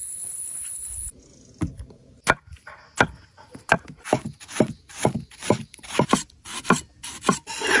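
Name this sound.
knife chopping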